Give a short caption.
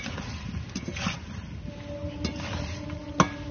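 Metal spatula (khunti) scraping and clinking against a metal kadai as chicken and potato curry is stirred, with the oil sizzling. This is the kosha stage, the meat fried down in oil and spices without water.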